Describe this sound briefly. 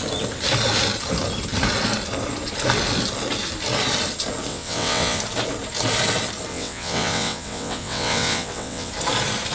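Cow being milked by hand: milk squirting from the teats in quick repeated jets into a metal pail already holding foamy milk.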